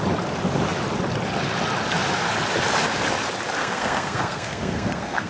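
Shallow seawater washing and splashing at a sandy beach's edge, with wind on the microphone.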